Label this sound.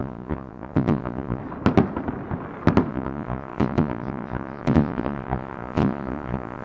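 fireworks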